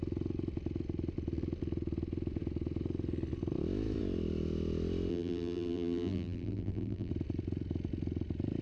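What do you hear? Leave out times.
Adventure motorcycle engine running under way.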